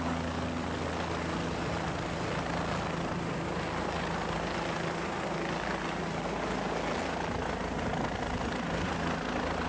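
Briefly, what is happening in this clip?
Air-ambulance helicopter coming down to land.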